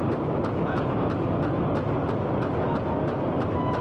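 A powwow drum group beating a large shared drum in unison, a steady beat of about three strokes a second.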